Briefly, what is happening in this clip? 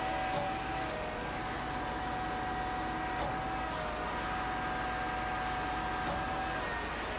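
Heavy diesel truck engine running at a steady speed, with several steady whining tones over a loud rumble.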